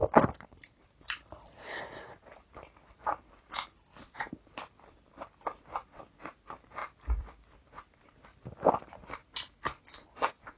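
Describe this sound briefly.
A person chewing and crunching mouthfuls of rice and curry eaten by hand, with a steady run of small wet clicks.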